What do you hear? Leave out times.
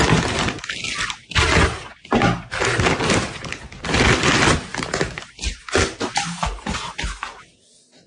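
Plastic courier mailer being ripped open and crinkled by hand.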